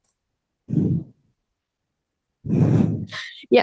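A speaker's breaths close to the microphone during a pause in speech: a short one about a second in and a longer one near three seconds, then a brief spoken "yeah".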